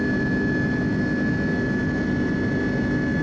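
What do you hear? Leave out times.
Airbus A330 jet engines and airflow heard from inside the cabin during the climb after takeoff: a loud, steady noise with a steady high whine and a low hum.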